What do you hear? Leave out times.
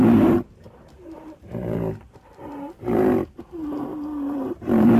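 A rhinoceros calling several times.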